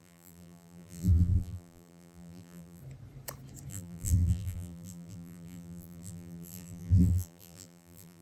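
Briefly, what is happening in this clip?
Small handling sounds of vinyl tape being wound off its roll around a wooden stick and bent wire: faint clicks and rustles.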